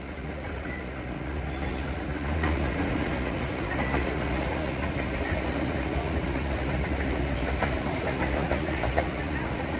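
Train running on the rails: a steady low rumble that grows louder from about two and a half seconds in, with clicks and clacks of the wheels over the rail joints.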